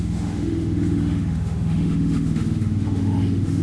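A motor running with a steady low drone.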